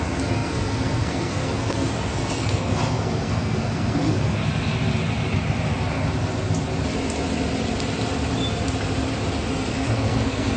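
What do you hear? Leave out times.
Steady low mechanical hum made of several even tones, like a motor or fan running.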